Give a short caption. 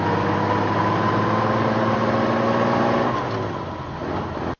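Heavy truck engine running steadily, its pitch rising slowly as it pulls along.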